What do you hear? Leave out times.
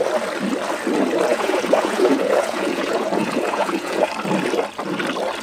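A thick stream of milky liquid poured into a large aluminium pot, splashing and churning steadily as it fills, with a ladle stirring through it. The pour starts abruptly.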